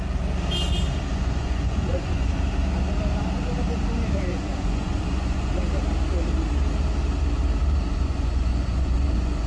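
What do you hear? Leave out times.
Heavy diesel trucks running on a hill road.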